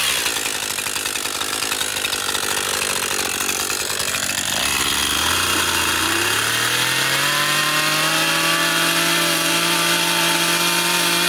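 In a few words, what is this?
chainsaw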